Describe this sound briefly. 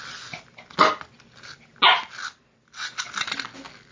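Pembroke Welsh Corgi puppy barking and making short excited bursts of noise at a small toy.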